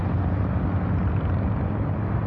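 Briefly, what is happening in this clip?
Several motorcycles accelerating past one after another, their engine notes rising in pitch as each pulls away.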